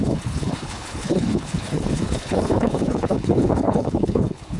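Subaru Impreza S-GT's turbocharged 2.0-litre flat-four boxer engine running with the bonnet open. Its level swells and falls unevenly and drops away near the end.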